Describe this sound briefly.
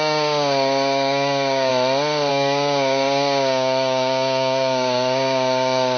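Stihl 500i fuel-injected two-stroke chainsaw running hard under load, ripping a cedar log lengthwise in a homemade chainsaw mill. The engine note holds high and steady, sagging and recovering briefly a couple of times as the load on the chain changes.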